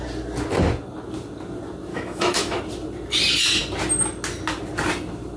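Kitchen handling sounds as eggs are fetched from a well-stocked refrigerator: a sharp thump about half a second in, then light clicks and a short rattle of items being moved about.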